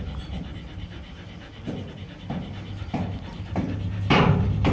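Adult Kanni dog panting, a short breath roughly every half-second, the loudest a little after four seconds in.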